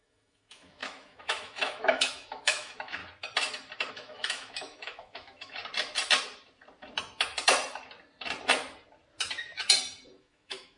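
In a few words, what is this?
power tool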